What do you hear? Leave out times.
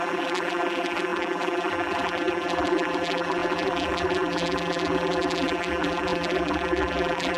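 Steady electrical hum with an even hiss from the welding shop, unchanged throughout.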